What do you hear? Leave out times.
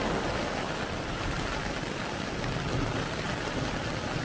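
Heavy rain falling steadily on a tent.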